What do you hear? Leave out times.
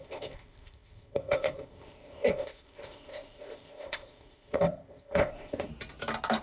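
Irregular metallic clinks and knocks, some ringing briefly, from an adjustable wrench and the loosened parts of a rusty hand-cranked grinder being taken apart and set down on a workbench.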